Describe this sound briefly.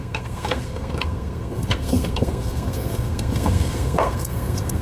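Irregular small metallic clicks and taps of a long bolt and spacers being worked through an A/C compressor's lower mounting ears and steel bracket.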